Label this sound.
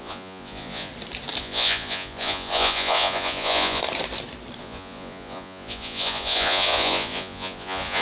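card pack wrapper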